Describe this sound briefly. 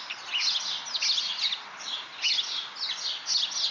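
Songbirds chirping rapidly and continuously in many short, high notes.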